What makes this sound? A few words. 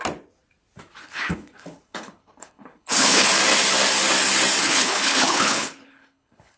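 power drill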